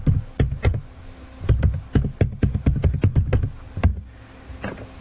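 Typing on a computer keyboard: a quick run of key clicks lasting about four and a half seconds, ending in one louder click.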